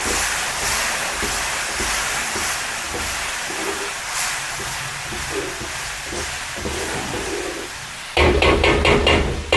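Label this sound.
wok frying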